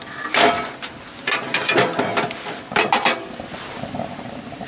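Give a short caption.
Intermittent clanks, knocks and scrapes of metal cooking gear on a wood-burning tent stove: the stove door is handled, and the cast iron Dutch oven's lid is lifted.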